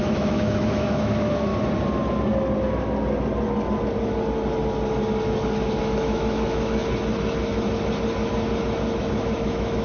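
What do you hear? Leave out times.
DQ class diesel locomotive's engine running steadily while hauling a loaded ore train.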